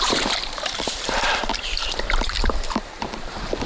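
Scuffing, scraping and water splashing at a stream edge while a hooked trout is brought to the bank, with wind rumbling on the microphone.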